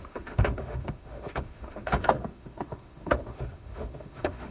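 A hard plastic overhead light housing being pushed up into place against a car's headliner and mirror mount: a string of irregular plastic clicks, knocks and rubbing.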